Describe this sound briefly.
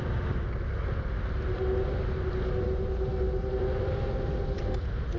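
Kugoo G-Booster electric scooter's hub motors whining while riding, the whine's pitch drifting with speed.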